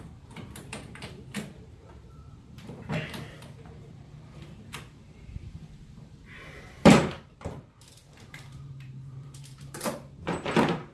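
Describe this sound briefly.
Hand tools clicking and knocking against metal engine parts, irregular and sporadic.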